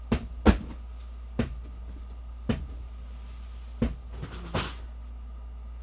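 About six sharp knocks and clicks at irregular spacing, the second one the loudest, over a steady low hum.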